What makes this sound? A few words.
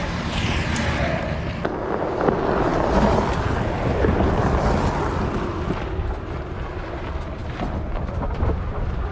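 wind noise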